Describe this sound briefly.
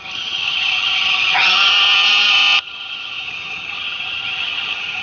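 Eastern narrow-mouthed toads calling.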